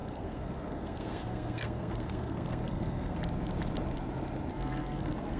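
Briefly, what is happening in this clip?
Car cabin noise while driving on snow-packed streets: a steady rumble of the engine and of the tyres on packed snow, with the engine's low hum rising and fading in spells. A few short knocks and rattles break through.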